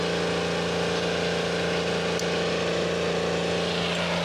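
Steady mechanical hum of a running machine, even and unchanging in pitch, with one faint click about halfway through.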